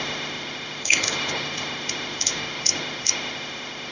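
Computer mouse clicking: a run of small sharp clicks starting about a second in, the first the loudest, then spaced out irregularly.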